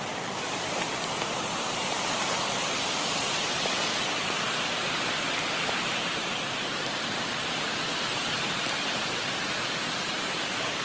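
Steady rushing of flowing flood water, an even hiss that does not change.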